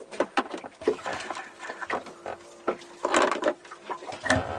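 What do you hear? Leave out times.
Scattered clicks and knocks of hands unscrewing the knobs that hold a gas-locker cover panel and handling the panel as it comes off.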